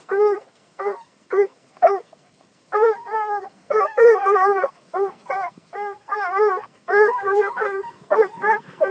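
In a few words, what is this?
dog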